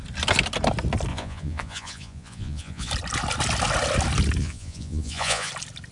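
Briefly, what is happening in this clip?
Hands digging and scooping in wet mud and shallow muddy water, squelching and splashing in irregular bursts.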